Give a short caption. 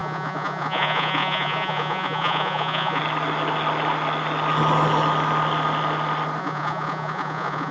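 Turbocharged Viking 180 aircraft engine and propeller droning steadily in flight, heard inside the Zenith 750 SD cockpit.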